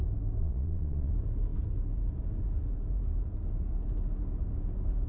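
Nissan Y62 Patrol driving along a sealed road, heard from inside the cabin: a steady low rumble of engine and tyre noise.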